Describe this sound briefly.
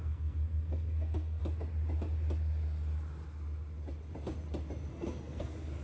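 Passenger train coaches rolling past at close range.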